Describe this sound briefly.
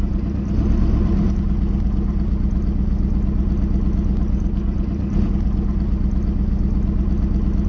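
A motorcycle engine running steadily with a low, even rumble.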